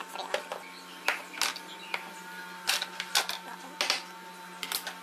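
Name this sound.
cordless drill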